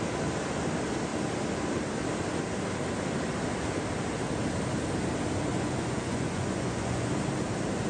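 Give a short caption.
Grain-handling machinery in a grain store making a steady, loud rushing noise with a faint hum, as grain is conveyed and poured onto the piles.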